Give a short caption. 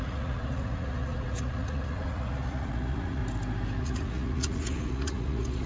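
Tractor diesel engine idling steadily, heard close up from the open engine bay, with a few light clicks of hands working at the dipstick during an oil check.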